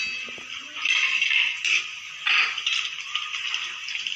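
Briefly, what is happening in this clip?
Whole spices dropped into hot oil in a wok, sizzling and crackling as they temper.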